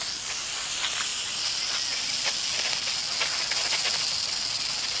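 Steady high-pitched hiss of outdoor natural ambience that grows a little stronger about one and a half seconds in, with faint scattered ticks.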